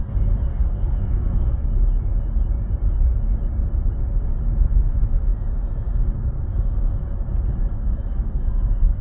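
Steady low rumble of a car driving at about 37 mph: engine and tyre noise heard inside the cabin through a dash cam's microphone.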